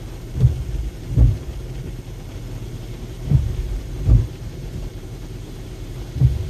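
Windshield wipers on an intermittent setting, heard from inside the car: a pair of short low thuds a little under a second apart with each sweep of the blades, the pairs repeating about every three seconds, over a steady low rumble.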